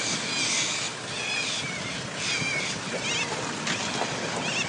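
Birds in a flock giving harsh, screeching calls, about one or two a second, over a steady low background rumble.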